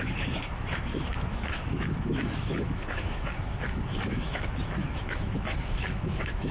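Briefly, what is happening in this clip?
A runner's quick, even footfalls on a concrete path, with the runner's breathing close to the microphone.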